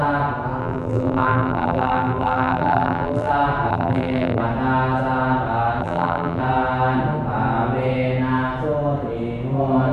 Luang Prabang, Wat Mai, Ceremony